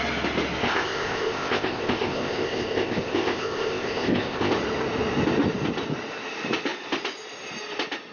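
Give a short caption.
An Amtrak California F59PHI diesel locomotive passes close by, with a high engine whine that falls slightly in pitch. Bi-level passenger cars follow, their wheels clicking steadily over the rail joints.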